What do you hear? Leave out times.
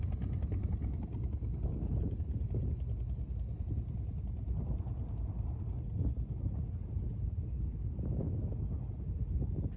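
Customized classic cars and pickups driving slowly past one after another, their engines running loud and low, with a few brief swells as drivers give throttle.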